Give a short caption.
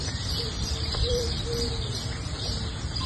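Outdoor ambience of birds calling.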